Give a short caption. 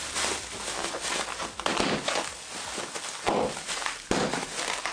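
Clear plastic air-cushion packing film being handled and squeezed, crinkling and crackling, with several sharp cracks.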